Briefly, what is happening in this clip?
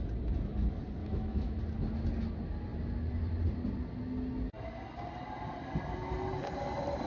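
Tram running on rails.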